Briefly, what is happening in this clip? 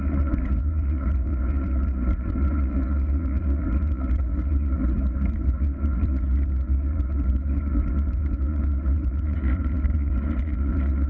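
Steady wind rush and road rumble on the microphone of a camera mounted on a moving bicycle, loudest in the low end and unchanging throughout.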